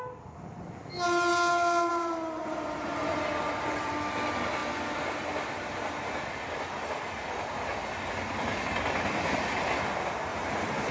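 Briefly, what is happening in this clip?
Indian Railways WAP-7 electric locomotive sounding its horn.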